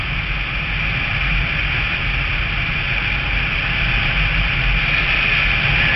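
Steady rush of wind and road noise from a motorcycle riding along at speed, with the engine running underneath; it grows slightly louder near the end.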